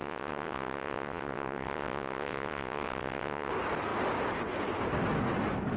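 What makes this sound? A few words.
wind noise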